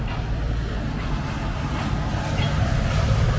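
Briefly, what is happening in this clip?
Motorboat engines running on the canal below.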